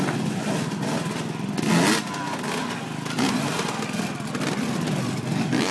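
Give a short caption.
Off-road motorcycle engines revving up and down in bursts as riders work their bikes over large log obstacles, heard over crowd chatter.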